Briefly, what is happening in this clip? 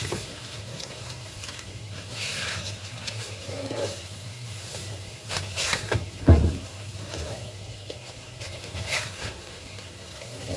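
Wooden spatula stirring dry, sugar-coated peanuts in a metal pan: irregular strokes of the nuts rattling and scraping against the pan.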